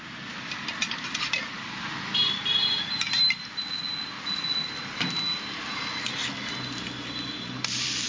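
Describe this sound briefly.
Busy street traffic with several vehicle horn honks.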